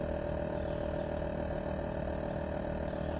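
Portable air compressor running steadily, with a constant whine, pressurising the air chamber of a pneumatic antenna launcher to about 25 psi.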